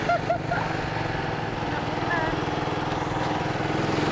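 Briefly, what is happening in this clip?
Suzuki Raider 150 motorcycle's single-cylinder four-stroke engine running steadily while riding.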